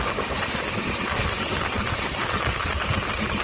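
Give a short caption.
Express passenger train running at speed, heard from inside a coach: a steady rumble and hiss of wheels on rails and rushing air, with quick clicks and rattles throughout.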